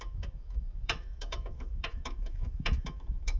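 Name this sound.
ratchet wrench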